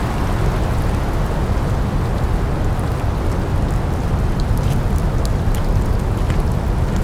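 Steady rain falling, with single drops ticking now and then over the even hiss.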